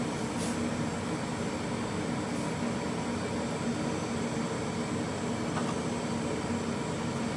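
Steady mechanical hum in a kitchen, with a few faint knocks as a cleaver works lemongrass stalks on a plastic cutting board.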